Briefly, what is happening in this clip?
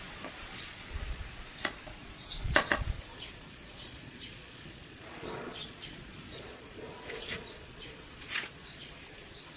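A steady high insect drone, with scattered sharp knocks and clinks of cookware.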